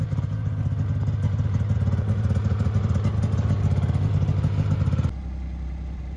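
Snowmobile engine running close by with a fast, even pulsing beat. About five seconds in, the sound cuts abruptly to a quieter, steadier low engine hum.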